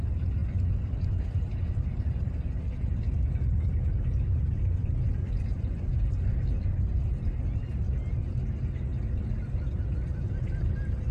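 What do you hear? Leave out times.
A steady low rumble of outdoor background noise, wavering a little in loudness.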